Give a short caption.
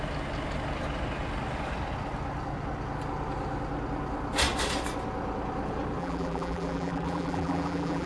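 A vehicle engine running steadily.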